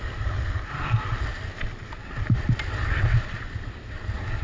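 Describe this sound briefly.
Skis scraping and chattering over hard, choppy moguls, with the rumble of motion and wind on the camera microphone and irregular thumps as the skis hit bumps.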